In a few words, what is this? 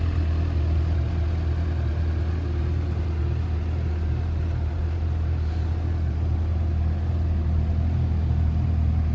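motorcycle engine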